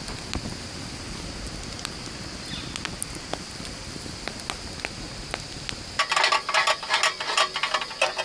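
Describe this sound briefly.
Metal clicks and clinks as a propane lantern is handled and screwed onto its gas cylinder.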